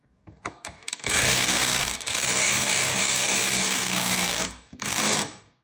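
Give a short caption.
Cordless rotary tool grinding into a plastic mounting tab on a black plastic body part, a steady high whine with rough grinding noise.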